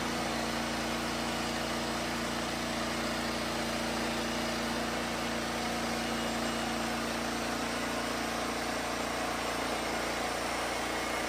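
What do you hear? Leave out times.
The gasoline engine of a Wood-Mizer LX55 portable band sawmill running steadily just after starting.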